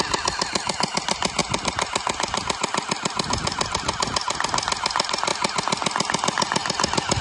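Electric R99 gel ball blaster firing on full auto: a rapid, even rattle of shots without a break, over the whir of its battery-driven motor and gearbox.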